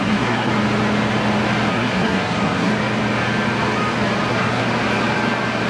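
Steady machine noise of a commercial kitchen: a constant fan-like rushing with a low electrical hum underneath.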